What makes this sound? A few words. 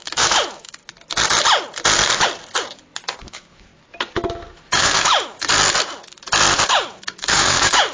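impact wrench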